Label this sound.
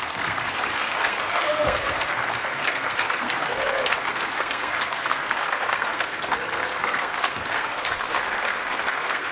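applause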